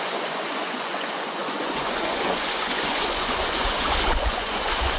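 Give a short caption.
Shallow creek water rushing and rippling over stones, a steady rush.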